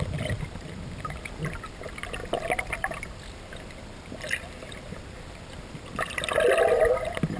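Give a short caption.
Muffled underwater sound picked up by a camera below the surface.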